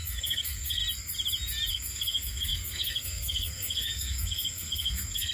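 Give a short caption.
Night insects: crickets chirping in an even, repeating rhythm over a steady high-pitched insect trill, with a low rumble underneath.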